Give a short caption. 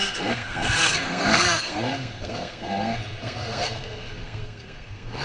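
Off-road dirt bike engine revving hard and dropping back over and over.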